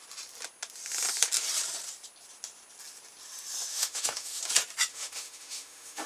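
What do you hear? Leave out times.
A craft knife cutting through a polystyrene foam pizza tray.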